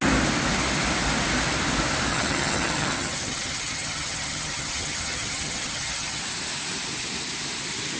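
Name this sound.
waterfall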